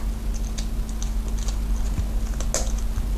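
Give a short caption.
Irregular light clicks and scrapes of a small screwdriver turning the screws of a controller board's screw terminal block while wires are clamped in, over a low steady hum.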